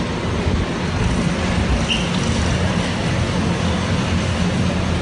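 Steady low hum with a constant rush of background noise: the ambience of a large warehouse store.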